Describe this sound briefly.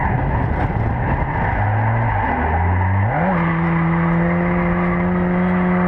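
Supercharged Mazda MX-5 Mk1 four-cylinder engine revving hard, its pitch rising and falling again and again, over the screech of the rear tyres sliding as the car drifts.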